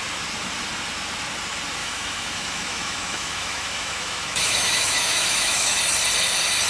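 Steam road roller's engine running slowly while stationary, its motion clattering lightly. About halfway in a loud steady hiss starts and holds.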